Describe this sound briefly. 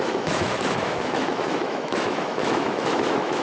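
Aerial fireworks display.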